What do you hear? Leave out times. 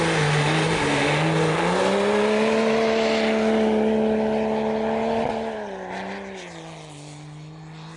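Off-road 4x4's engine revving up and down over and over as it ploughs through deep snow.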